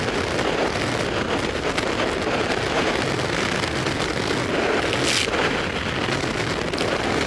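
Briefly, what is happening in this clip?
Wind on the microphone and rushing water as a Zodiac Hurricane rigid inflatable boat runs fast through storm waves. Spray crashes over the boat in brief, louder bursts.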